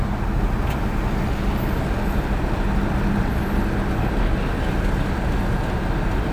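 Tugboat's diesel engine running steadily under load while it pulls on a taut towline: a continuous low drone with a steady hum.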